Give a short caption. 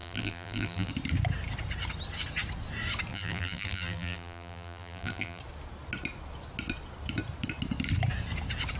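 Male capercaillie displaying: a run of sharp clicks and pops, irregular and bunched into two flurries, with small birds chirping in the background.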